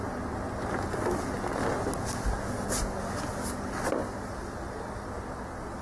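A few light taps and rustles over a steady background hiss and low hum, the loudest a single sharp knock near four seconds in.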